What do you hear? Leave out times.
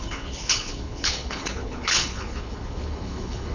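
Scattered clicks and knocks as a tender coconut is handled and set into the holder of a hand-lever coconut piercing and cutting machine.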